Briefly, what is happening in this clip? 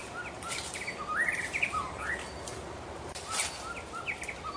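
White-rumped shama singing.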